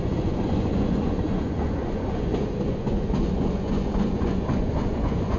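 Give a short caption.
Freight train cars rolling past: a steady low rumble of wheels on rail.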